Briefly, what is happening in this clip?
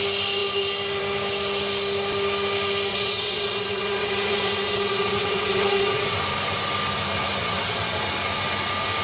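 CNC wood router's electric spindle running while its bit cuts grooves into a wooden panel: a steady whine over the hiss of the cut.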